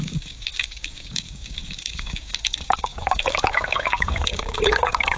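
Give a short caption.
Underwater reef ambience: a steady crackle of fine snapping clicks, with scattered short low thuds.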